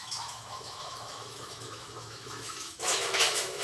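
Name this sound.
water tap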